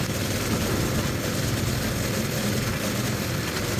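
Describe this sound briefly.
Coleman mini bike's small single-cylinder four-stroke engine running steadily under way.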